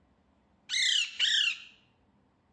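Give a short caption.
A green parakeet squawking: two pairs of harsh calls.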